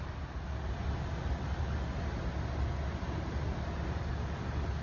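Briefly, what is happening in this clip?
Semi-truck's Detroit diesel engine and tyre and road noise heard from inside the cab while cruising on the highway, a steady low rumble.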